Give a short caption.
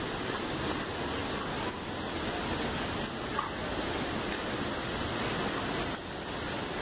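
Pandav Falls, a waterfall dropping about 30 metres into a pool, rushing steadily: an even, unbroken noise of falling water.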